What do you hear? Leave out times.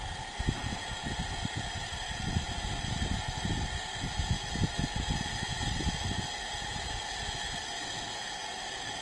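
Steam locomotives standing in steam, giving off a steady hiss of escaping steam.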